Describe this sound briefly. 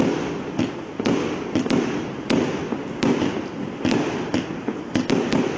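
Hallmark Relentless 228-shot compound firework cake firing: a rapid, near-continuous string of shots and bursts.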